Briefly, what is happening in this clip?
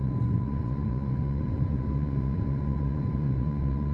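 Airliner cabin noise during the climb after takeoff: a loud, steady low rumble from the engines and airflow, with a thin steady high tone above it.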